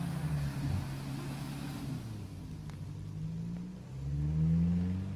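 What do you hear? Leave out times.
Off-road 4x4 engines revving in mud, pitch rising and falling.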